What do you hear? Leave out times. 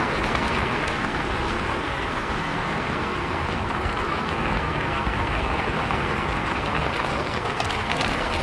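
Rain beating on a roof.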